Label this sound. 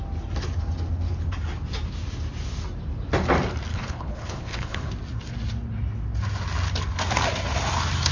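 baking paper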